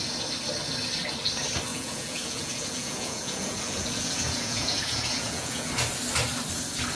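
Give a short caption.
Tap water running steadily into a bathtub, with occasional knocks and splashes as a serval paws and mouths at the stream.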